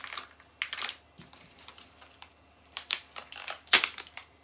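Plastic ink-cartridge packaging being handled and unwrapped: scattered light clicks and short crinkles of a plastic bag, the sharpest click about four seconds in.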